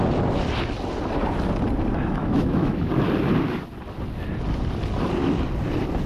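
Wind rushing over the microphone and a snowboard sliding and scraping across snow during a fast downhill run. The sound drops briefly about three and a half seconds in.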